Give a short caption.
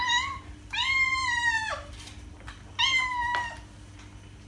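Domestic cat meowing over and over, begging for treats.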